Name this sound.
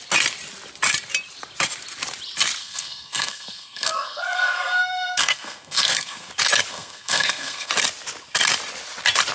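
knocking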